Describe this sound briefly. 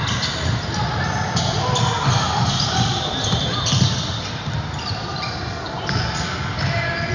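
A basketball being dribbled and bouncing on a gym court during play, with indistinct shouts from players and onlookers, echoing in a large hall.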